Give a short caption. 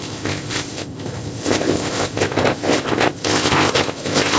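Plastic grocery bags rustling and crinkling as groceries are unpacked, in irregular bursts, with a few sharp knocks of items being set down on a table.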